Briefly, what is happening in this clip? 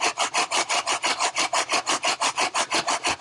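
A goldenrod hand-drill spindle spun between the palms, grinding in the notched socket of a western red cedar hearth board with a fast, even rhythm of rubbing strokes.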